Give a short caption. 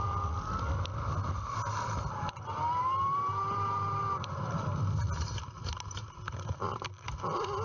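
Wind buffeting the microphone of a bike-mounted action camera during an electric bike ride, a steady low rumble, with several short whines that rise and fall in pitch and a few light clicks.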